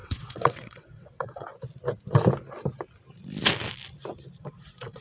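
Scattered plastic clicks and knocks as a battery is worked loose from the plastic battery compartment of a knapsack sprayer, with a louder scrape about three and a half seconds in.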